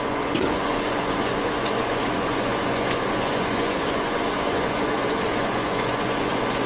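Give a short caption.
Corned beef and garlic frying in a nonstick pan: a steady sizzle over a constant hum.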